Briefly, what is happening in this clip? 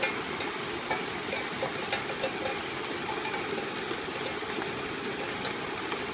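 Steady rain falling on leaves and wet ground, a constant patter with scattered sharper drips.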